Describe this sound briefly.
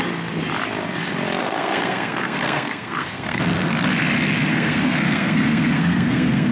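Several racing quad bikes revving hard as they race past, their engine notes rising and falling with the throttle.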